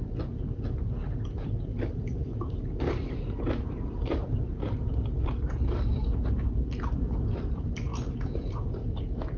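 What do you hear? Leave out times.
A person chewing and biting into crunchy food close to the microphone: a meal of loaded tortilla-chip nachos and fried chicken wings. Many short, sharp crunches come irregularly between stretches of wet chewing.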